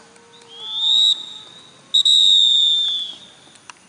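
Referee's whistle blown twice: a short blast rising slightly in pitch about a second in, then a longer held blast from about two seconds in that tails off near the end.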